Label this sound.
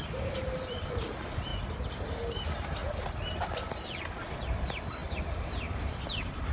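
bird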